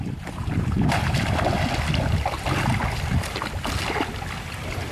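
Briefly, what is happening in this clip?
Shallow stream water splashing and sloshing as people wade through it and plunge bamboo fish-trap baskets down into it, with wind rumbling on the microphone.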